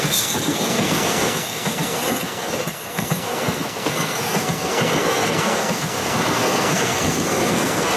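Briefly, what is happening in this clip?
Level-crossing bell dinging in a steady repeating rhythm.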